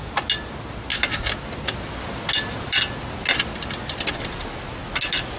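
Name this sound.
wrench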